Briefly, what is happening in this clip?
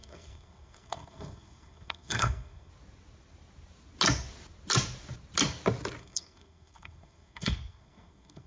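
Thick slime being handled, squeezed, kneaded and pressed, giving sticky crackling sounds.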